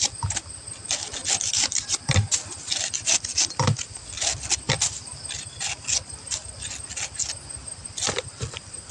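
Long knife slicing and paring a pineapple held in the hand: a run of irregular crisp cuts and short scrapes, the sharpest about two seconds in.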